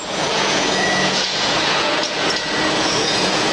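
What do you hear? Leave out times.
Steady, dense machine noise from a CNC machine and its servo autoloader at work.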